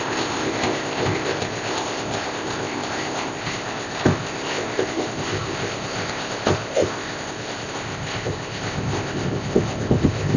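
A long metal tool scraping and clicking lightly inside the plastic motor housing of a Stanley circular saw, a few faint clicks over a steady background hiss.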